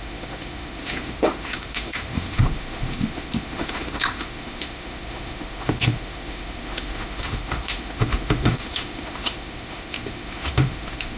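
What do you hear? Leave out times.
Close-up chewing of crispy fried chicken, with sharp crunches and wet chewing sounds throughout.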